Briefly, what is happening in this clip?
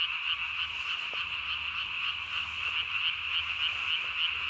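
A dense chorus of many Japanese tree frogs calling together: rapid, overlapping high-pitched pulses in a steady wall of sound. These are males calling for mates in the spawning season.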